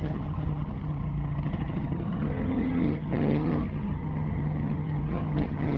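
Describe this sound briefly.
Honda CRF250R's single-cylinder four-stroke engine under hard riding, heard from the rider's helmet: the revs climb and drop again and again as the throttle is worked and gears change. A few sharp knocks come from the bike over the bumps.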